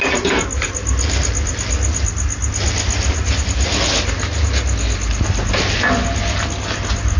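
Crickets chirping steadily in a high, evenly pulsed trill. A few light knocks come near the start, and a short falling squeak about five and a half seconds in.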